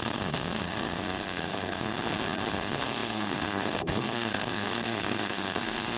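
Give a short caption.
MIG welder arc running a weld bead on steel tubing.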